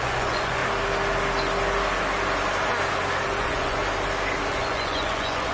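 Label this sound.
insect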